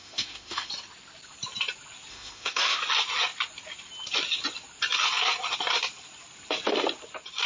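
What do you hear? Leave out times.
Small steel shovel digging and scraping into hard clay on a riverbank, a run of irregular scrapes and sharp knocks. The clay is hard because it is mixed with stones and gravel.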